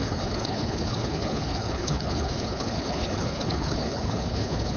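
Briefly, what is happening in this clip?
Thunderstorm rain falling steadily: a continuous rushing hiss with small scattered ticks of drops.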